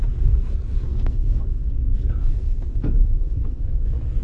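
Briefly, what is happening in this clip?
Steady low rumble of a moving sleeper train, heard from inside the carriage, with a few faint knocks.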